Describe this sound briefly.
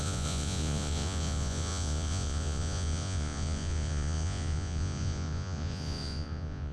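Double-stack container cars of a long CSX intermodal freight train rolling past, a loud continuous rumble of steel wheels on rail.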